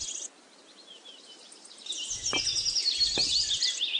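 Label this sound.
birds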